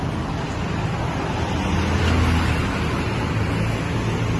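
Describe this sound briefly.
Road traffic passing.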